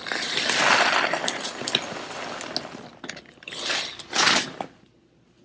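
Bird seed pouring from a seed bag into a clear plastic zipper bag: a rustling hiss of small seeds hitting the plastic along with crinkling of the bags, strongest about a second in. A second, shorter rustle of seed and plastic comes about four and a half seconds in, then the sound cuts off abruptly to silence for under a second.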